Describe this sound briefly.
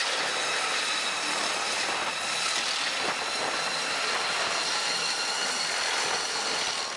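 Freight train led by BNSF diesel locomotives passing.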